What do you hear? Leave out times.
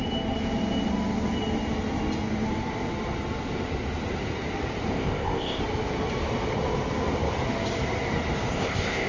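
Electric commuter trains running through a station.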